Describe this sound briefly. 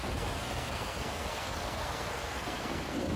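Wind buffeting the microphone.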